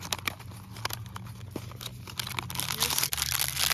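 Cardboard blind-box packaging being handled and opened with small clicks and scrapes. From about two and a half seconds in, a foil blind bag crinkles steadily as it is pulled open. A steady low hum runs underneath.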